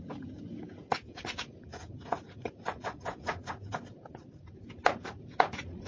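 Kitchen knife chopping tomatoes on a cutting board: a string of irregular sharp taps of the blade hitting the board, several a second, the loudest ones near the end.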